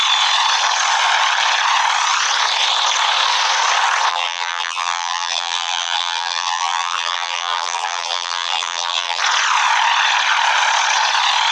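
Helicopter in flight: a steady, rushing drone of engine and rotor noise with no deep bass and a slowly swirling, hollow sweep running through it.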